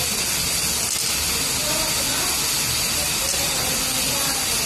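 Steady hiss of gravy cooking in a metal pan. A quick cluster of sharp clicks comes about a second in and a single click about three and a half seconds in, as chunks of ridge gourd are dropped into the pan.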